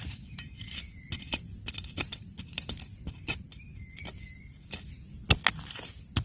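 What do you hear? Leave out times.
Dry leaves and twigs crackling and snapping in irregular sharp clicks.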